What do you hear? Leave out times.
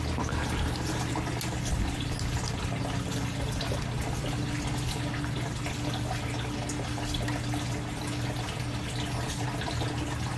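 Water trickling and dripping over a steady low hum.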